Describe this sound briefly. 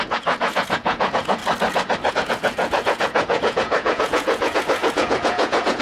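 Narrow-gauge steam locomotive working a train past, its exhaust beating in rapid, even chuffs.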